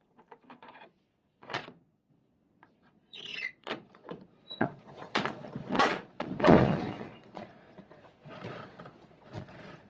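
A wooden door being handled: a short squeak and a string of irregular knocks and thuds, the loudest about six and a half seconds in.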